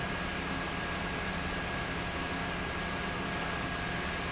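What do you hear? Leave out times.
Steady mechanical drone and hiss of workshop machinery, with two faint steady whining tones above it.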